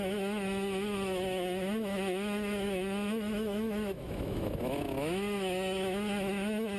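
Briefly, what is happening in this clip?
Yamaha YZ125's single-cylinder two-stroke engine ridden hard on a motocross track, revving up through the gears and dropping off sharply when the throttle is chopped, over and over.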